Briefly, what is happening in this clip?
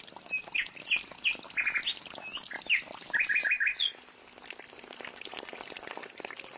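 Water pouring steadily from a thin tube into a small concrete tank, fed by a miniature DC-motor pump.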